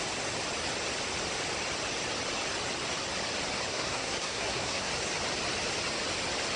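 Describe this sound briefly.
Skógafoss waterfall plunging onto the rocks below.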